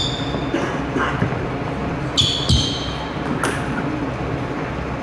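Table tennis ball bouncing between points: a ringing click just after the start, two louder bounces about two and a half seconds in, and a fainter one about a second later, over low chatter in the hall.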